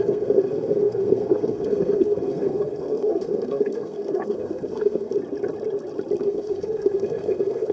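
Underwater sound of a scuba diver's regulator: exhaled bubbles gurgling and bubbling, over a steady hum.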